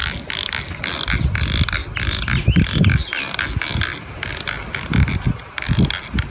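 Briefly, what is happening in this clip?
A hand trigger spray bottle squeezed over and over, each squeeze giving a short spritz with a click of the trigger. A few low thumps come in between.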